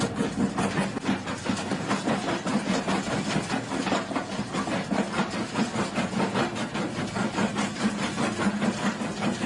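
Small jaw crusher running with a steady drone while stones fed into it crack and crunch in rapid, irregular knocks. About a second before the end the sound changes to a different machine.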